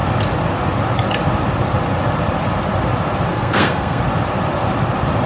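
Small handling clicks from soldering work over a steady low room hum: a couple of faint ticks in the first second or so and one sharper tap about three and a half seconds in, as a soldering iron and wires are handled at a receiver board.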